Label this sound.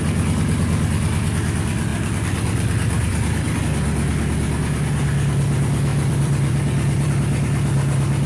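car engine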